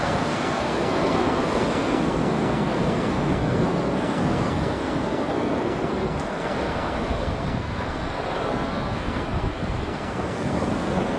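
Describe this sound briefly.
Loud rushing whitewater of a river rapid churning around a kayak, swelling and easing but never stopping, with wind buffeting the microphone.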